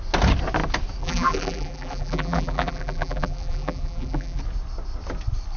Sound effects > Vehicles
Ford 115 T350 - Steering wheel
115, 2003, 2003-model, 2025, A2WS, August, Ford, Ford-Transit, France, Mono, Old, Single-mic-mono, SM57, T350, Tascam, Van, Vehicle